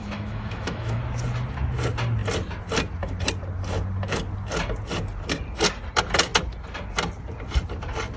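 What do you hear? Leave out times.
Hand tools and metal fittings clicking, scraping and rattling as an ignition control box is unbolted and a replacement CDI box is fitted, over a low steady rumble.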